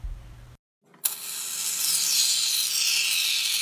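A short stretch of hands working fluffy slime in a plastic tub, with a soft pop, cuts off. About a second in, a steady, loud hiss begins: shaving foam spraying from an aerosol can onto clear slime.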